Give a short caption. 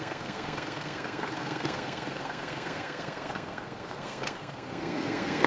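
Mitsubishi Pajero SUV driving slowly over a rough forest dirt track, its engine running at low revs with tyre noise.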